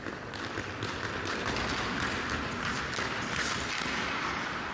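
Hockey skate blades scraping and cutting across rink ice in hard strides, with scattered sharp taps of the stick blade on the puck and ice.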